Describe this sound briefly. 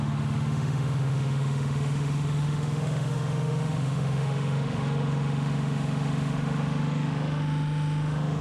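A small boat's engine running steadily at speed, a loud, constant drone, with water rushing along the hull.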